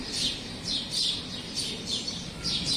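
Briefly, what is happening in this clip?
Many small birds chirping busily and continuously.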